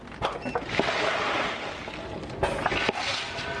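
Wood fuel pellets, soybean hulls and water dumping through a pneumatic bagger's opened knife valves into a plastic bag: a loud, continuous rushing, rattling pour, with a few sharp clicks near the start as the valves open.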